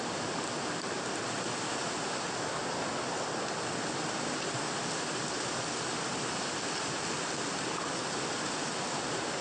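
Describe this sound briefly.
Steady rushing of creek water flowing into and through a culvert.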